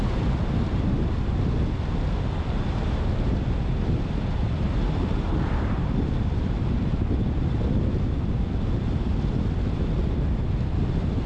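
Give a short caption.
Steady road and wind noise from a car driving along.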